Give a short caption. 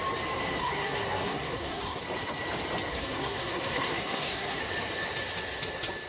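An electric multiple unit passing close through the station at speed: loud wheel-on-rail noise with a faint whine that slowly falls in pitch.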